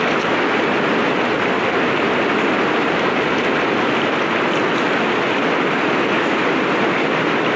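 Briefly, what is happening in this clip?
Steady rush of river water.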